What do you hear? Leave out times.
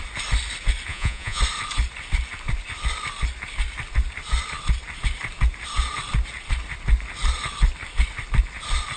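A runner's own footfalls jolting a body-worn action camera.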